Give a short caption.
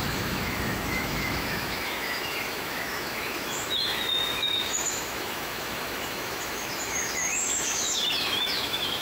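Songbirds singing faintly in woodland, several overlapping songs of quick chirps and trills, over a steady background hiss.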